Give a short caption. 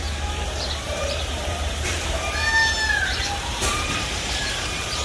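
Outdoor ambience of many small birds chirping and calling in short repeated notes over a steady low rumble.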